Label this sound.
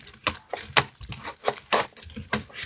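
slime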